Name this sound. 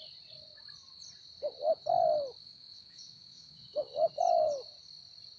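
dove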